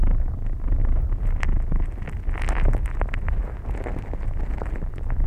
La Riche, France - The Loire river
A strange recording made into the Loire river. A contact microphone is buried into the river sand. It's the astonishing sound of small animals digging into the ground.